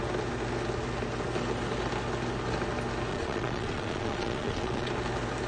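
Pan of shrimp paella sizzling gently on an induction hob, its liquid fully absorbed into the rice: a steady soft crackle with a few faint ticks.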